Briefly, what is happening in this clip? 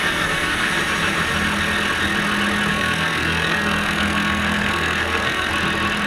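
Manual Victor lathe running steadily, its chuck spinning an aluminum part while a facing cut is taken across the face, a steady machine whine with a faint low hum.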